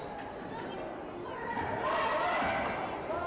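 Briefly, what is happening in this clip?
Gymnasium sounds during a girls' basketball game.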